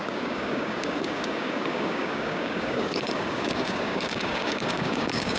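Steady rush of a small creek, with a run of small clicks and rattles in the second half from pliers and a landing net being handled while a trout is unhooked.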